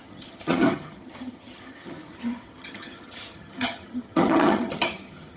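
Plastic things knocked and scraped about on a tiled floor as a toddler handles them: a short knock about a second in, then a louder, longer clatter a little past four seconds in.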